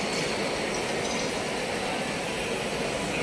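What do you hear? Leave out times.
Steady outdoor ambience heard while walking along a pedestrian street: a continuous low rumble with a few faint ticks.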